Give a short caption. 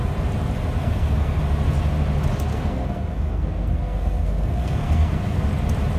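Scania N94UD OmniDekka double-decker bus heard from inside the passenger saloon: its diesel engine pulls hard under acceleration, rising in pitch and dropping back at each gear change.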